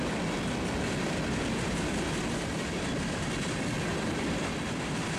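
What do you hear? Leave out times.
Cars of a mixed freight train (covered hoppers, flatcars, boxcars) rolling steadily past, wheels clicking over the rail joints with a continuous rumble and a little wheel squeal.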